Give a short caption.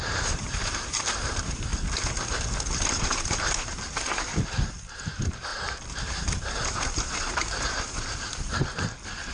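Giant Reign mountain bike descending a wet dirt trail at speed, heard from a bike- or helmet-mounted action camera: constant wind rush and tyre rumble with a busy rattle and knocking from the bike over bumps.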